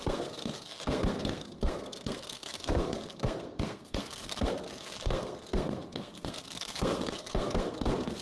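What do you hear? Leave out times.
Fireworks display.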